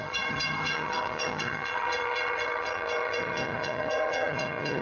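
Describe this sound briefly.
Train horn on a railway snowplow train blowing one long, continuous chord as it approaches and passes.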